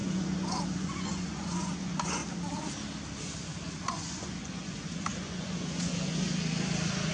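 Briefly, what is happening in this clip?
Steady low hum of an engine running.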